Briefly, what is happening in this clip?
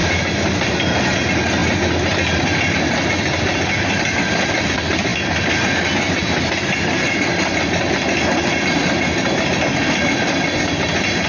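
Freight train of tank cars and open gondola cars rolling steadily past, steel wheels clacking over the rail joints.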